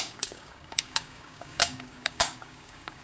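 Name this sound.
glass clinks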